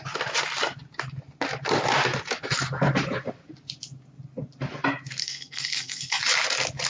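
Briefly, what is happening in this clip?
Cardboard hockey card hobby box torn open and its card packs handled, a run of irregular tearing and crinkling with a few sharper snaps.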